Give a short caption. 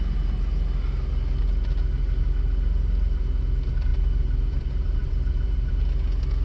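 BMW M30 straight-six of a 1990 535i, original with 260,000 miles, cold-started after sitting 30 days. A few clicks come first.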